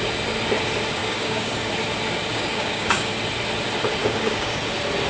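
Meitetsu 5000 series electric train, built on 1000 series running gear, heard from inside the carriage while running: a steady rumble and hiss with a faint hum and a few light clicks, one sharper about three seconds in.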